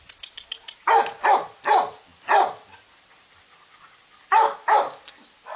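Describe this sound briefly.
Dog barking at close range.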